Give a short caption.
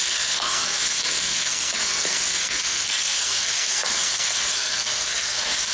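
Sliced beef frying in a cast-iron wok while it is stirred with a wooden spoon.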